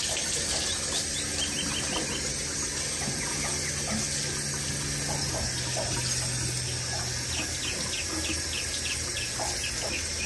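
Kitchen faucet running into a stainless steel sink while hands wash a wet puppy under the stream, a steady splashing rush of water. Twice, a quick run of short high chirps sounds over the water.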